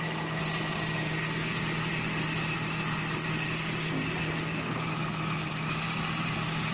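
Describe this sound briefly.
Oster countertop blender's motor running steadily, blending a thick liquid mixture in its glass jar: a constant low hum with a steady high whine over it.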